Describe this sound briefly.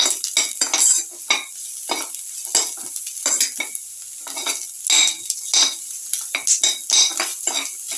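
Spatula scraping and stirring sliced onions and garlic cloves as they fry in oil in a steel pan.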